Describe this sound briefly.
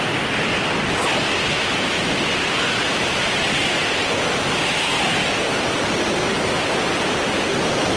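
Steady rush of freefall wind on a skydiver's camera microphone.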